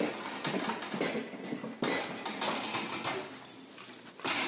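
Metal baby gate rattling and clinking as a dog works its latch handle with its mouth, with irregular knocks and a louder clatter near the end.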